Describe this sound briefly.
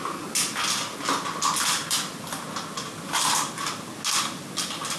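Plastic cat treat ball being batted and rolled across a tiled floor, knocking and rattling in irregular clicks.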